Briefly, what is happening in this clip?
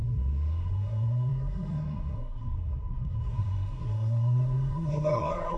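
Car engine pulling hard, revs climbing, dropping and climbing again through gear changes.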